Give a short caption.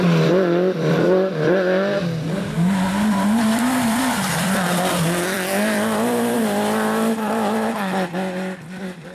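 Peugeot 205 rally car engine revving hard through corners, its pitch repeatedly climbing and dropping with throttle and gear changes.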